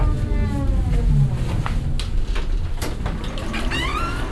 driving in an old east german tram with modern announcement system
soundmap d: social ambiences/ listen to the people - in & outdoor nearfield recordings